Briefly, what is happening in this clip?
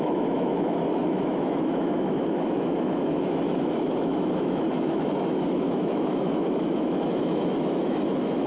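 Steady cabin noise of an Airbus A330-300 airliner in cruise: an even rush of airflow and engine noise.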